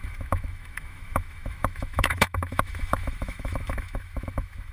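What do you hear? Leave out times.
Mountain bike riding fast down a rough forest singletrack: a constant low rumble of wind on the microphone and tyres on dirt.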